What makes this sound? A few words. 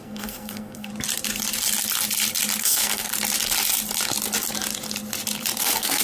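card pack wrapper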